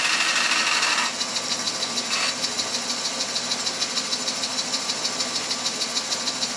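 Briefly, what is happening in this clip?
Shopsmith bandsaw running with a steady rapid pulse.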